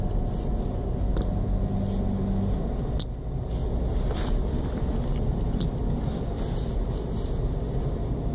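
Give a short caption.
A car driving.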